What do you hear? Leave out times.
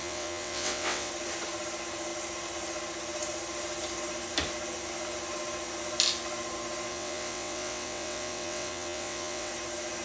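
Electric stand mixer running steadily at a set speed, beating pound-cake batter of creamed butter, sugar and eggs: an even motor hum. A few short, light clicks and knocks from utensils on the counter sound over it.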